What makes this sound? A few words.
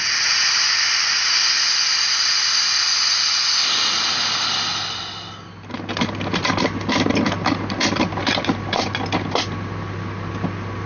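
pressure pot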